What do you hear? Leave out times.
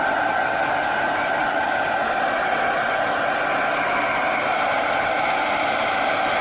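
Handheld hair dryer blowing steadily: a constant rush of air with a thin, steady whine from its motor.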